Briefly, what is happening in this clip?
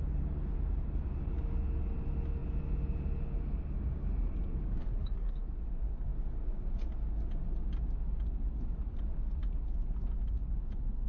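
Steady in-cabin running noise of a 1991 Toyota Land Cruiser Prado LJ78's 2.4-litre turbo diesel cruising at highway speed, with low rumble and road noise.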